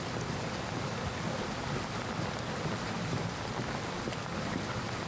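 Steady heavy rain falling, with scattered sharp drip ticks in it; it cuts off suddenly near the end, where a single dull thump follows.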